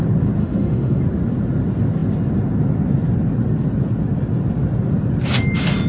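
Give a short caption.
Airbus A330-200 cabin noise in cruise: a steady low drone of engines and airflow that does not change.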